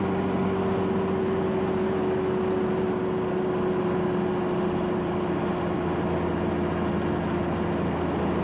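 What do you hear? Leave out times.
Truck's diesel engine running steadily under way, heard inside the cab, with a thin whine above the low engine hum.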